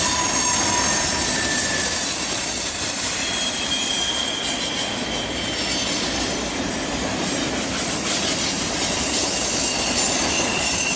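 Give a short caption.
Freight cars of a passing train rolling by on a curve.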